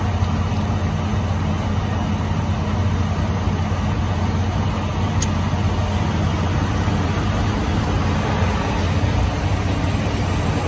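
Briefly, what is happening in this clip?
Road traffic: a steady low engine hum.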